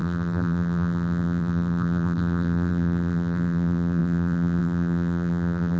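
A steady, low engine hum with an even background rush that does not change, and a few faint ticks over it.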